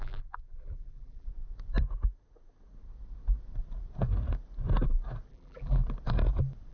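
Muffled underwater noise from water moving against a submerged camera: irregular bursts of low rumbling with sharp clicks and knocks, the sharpest about one and a half seconds in.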